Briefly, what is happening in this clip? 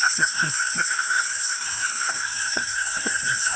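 Night-time forest chorus of insects and frogs: a steady shrill drone in several pitches.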